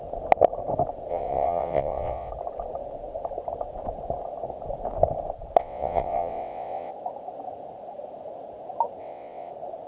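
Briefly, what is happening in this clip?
Stream water heard underwater: a steady muffled rush with scattered sharp clicks and ticks.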